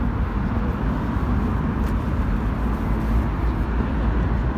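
Steady hum of road traffic with a low rumble underneath.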